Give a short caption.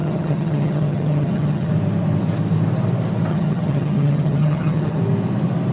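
John Deere tractor engine running steadily under load while pulling a Simba X-Press disc cultivator through worked soil, a low even drone.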